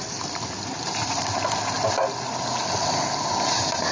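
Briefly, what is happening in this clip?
Chili paste sizzling in hot oil in a wok with frying onions and garlic, stirred with a metal spatula.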